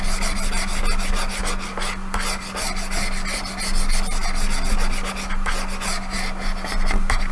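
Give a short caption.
Pen stylus scratching and tapping on a graphics tablet in many short strokes, over a steady low hum.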